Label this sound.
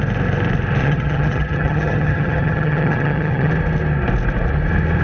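motorcycle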